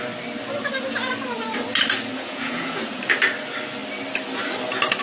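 Plates clinking against each other and on a tiled counter: short sharp knocks in pairs, about two seconds in, around three and a half seconds, and again about five seconds in, over faint room noise.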